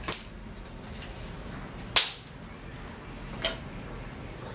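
Dry firewood sticks snapped by hand: three sharp cracks, the loudest about two seconds in.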